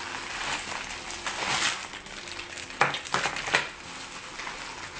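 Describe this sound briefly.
Bubble wrap and plastic zip-lock bags crinkling as they are handled, with small metal cosmetic tins clinking against each other inside a bag in a few sharp clicks.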